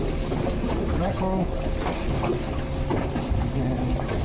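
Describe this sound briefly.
Wind buffeting the microphone and choppy water slapping against a small aluminium boat's hull, a steady low rumble throughout, with bits of indistinct talk at times.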